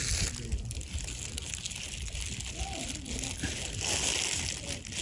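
Wind rumbling on the microphone, with faint rustling and a faint distant voice about two and a half seconds in.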